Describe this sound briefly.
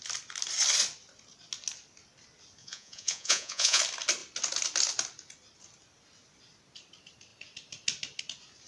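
Plastic kitchen sieve shaken over a mixing bowl, sifting flour and cocoa: two spells of quick rattling ticks.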